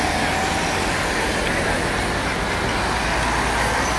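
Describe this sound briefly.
City road traffic: cars and a motor scooter driving past at low speed, a steady low rumble of engines and tyres.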